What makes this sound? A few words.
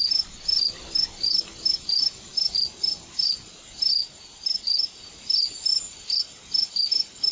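cricket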